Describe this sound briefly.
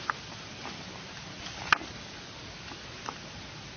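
Stone pestle pounding red chillies and garlic in a stone mortar, giving irregular sharp knocks of wood or stone on stone.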